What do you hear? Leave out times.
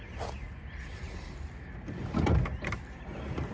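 A few knocks and thumps from the metal entry door of a 1948 GMC Silverside bus being handled.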